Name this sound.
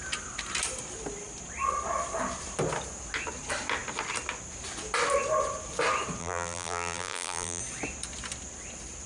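power tool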